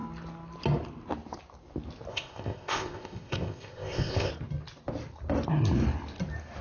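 Close-up eating sounds of people eating rice and chicken-spinach curry by hand: wet chewing and lip smacks with scattered sharp clicks, the loudest about a half and two and a half seconds in. A short low hum falls in pitch about five and a half seconds in.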